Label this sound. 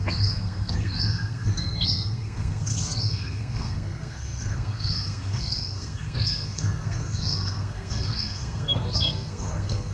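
bird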